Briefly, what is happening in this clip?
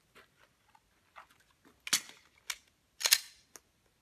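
Semi-automatic pistol being handled: a run of small clicks and rattles.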